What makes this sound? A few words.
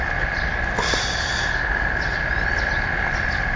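insects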